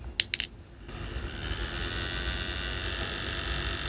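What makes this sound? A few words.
cooling fan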